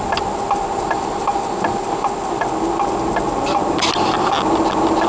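A car's turn-signal indicator ticking steadily, about two and a half clicks a second, while the car makes a left turn. There is one louder knock about four seconds in.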